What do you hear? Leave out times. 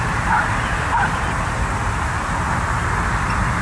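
Shorebirds calling: many short, scattered calls and chatter, coming in small bunches, over a steady low rumble.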